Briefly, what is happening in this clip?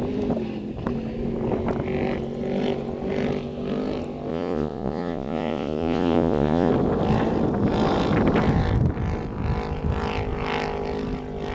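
Motorboat engine running with a steady drone.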